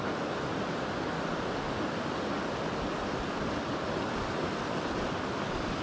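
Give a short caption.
Steady rush of the Nantahala River's current flowing over rocks in a shallow riffle.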